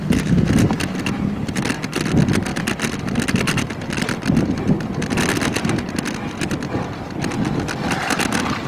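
Kick scooter rolling along a paved bike path: a continuous rush of rolling and wind noise, broken by a dense run of irregular clicks and rattles, with uneven low rumbling surges.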